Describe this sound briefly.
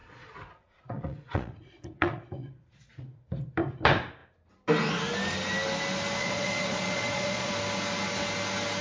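Pieces of wood knocked and set down on a table saw top.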